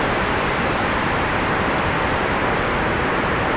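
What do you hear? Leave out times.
Steady rush of wind and propeller noise on the onboard camera of an electric E-flite F4U Corsair RC plane in flight, with a faint steady whine from its motor and propeller under the hiss.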